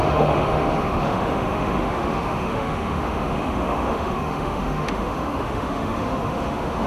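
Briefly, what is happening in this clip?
Steady street traffic noise.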